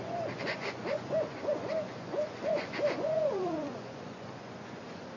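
Barred owl calling: a quick run of about eight short hoots, ending in one longer note that falls in pitch about four seconds in.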